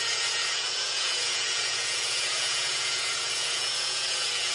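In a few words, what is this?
machine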